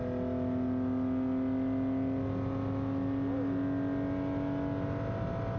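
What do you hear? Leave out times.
Inside the cabin, a 3.2-litre L28-based straight-six pulls on the open road.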